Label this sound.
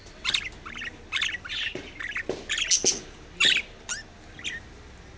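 budgerigar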